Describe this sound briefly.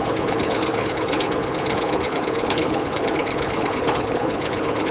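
Steam-powered circular sawmill running, its flat belts and pulleys spinning with a fast steady clatter.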